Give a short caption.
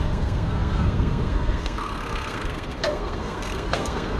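Steady low rumble of wind on the microphone and street traffic, as heard while riding a bicycle through the city, with a faint steady hum and a few light clicks.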